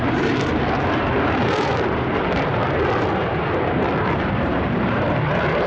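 Boeing F/A-18 Super Hornet fighter jet in flight, its twin General Electric F414 turbofan engines producing a loud, steady jet noise.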